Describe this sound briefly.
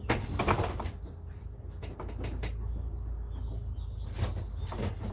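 Knocks and rattles of a wooden door and its latch being worked by hand.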